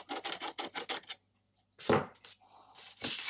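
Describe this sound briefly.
Hand tools scraping and prying rotted wood out of a rusted steel shovel socket: rapid scratching, clicks and small knocks of metal on rusty metal and splintering wood.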